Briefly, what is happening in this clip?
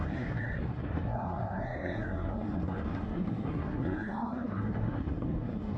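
Steel roller coaster train plunging down its vertical drop and through its inversions: a loud, unbroken rush of wind and track noise, with riders screaming and yelling in short cries over it.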